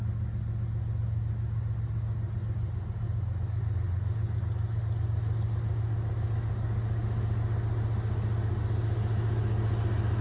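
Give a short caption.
CSX freight train's diesel locomotives approaching and coming alongside, their engines' steady low drone growing gradually louder.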